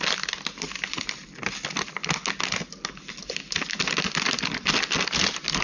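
Thin plastic sachet crinkling and crackling repeatedly as it is squeezed and shaken to empty powder out of it.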